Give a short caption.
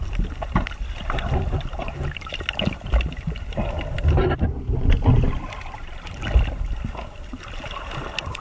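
Water splashing and sloshing close to the microphone, full of small crackles and gurgles. The sound goes briefly muffled and near-silent a few times.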